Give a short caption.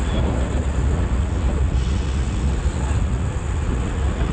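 A heavy dump truck's diesel engine running with a steady low rumble.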